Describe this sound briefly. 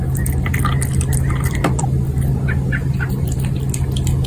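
Cat eating wet food off a plate: faint, scattered chewing clicks.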